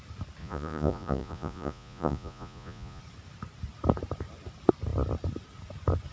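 Irregular low thumps and rumbles of a hand-held phone camera being handled and moved about, knocking on its microphone.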